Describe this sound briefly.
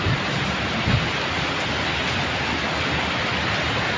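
Typhoon wind and rain: a steady hiss of rain and wind through the trees.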